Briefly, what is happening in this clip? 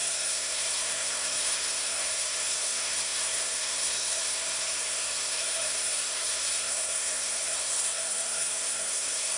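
Steady machinery noise around a cargo aircraft: a held whine over a rushing hiss.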